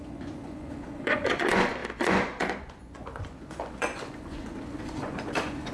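Knocking on a front door: a quick run of sharp knocks about one and a half seconds in, then a click of the doorknob being turned near the end.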